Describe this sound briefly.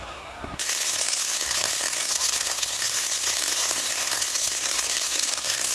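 Fireworks.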